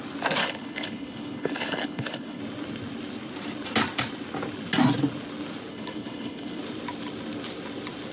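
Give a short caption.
Utensils and dishes clinking and knocking against a pot of simmering soup, about nine separate sharp knocks spread out.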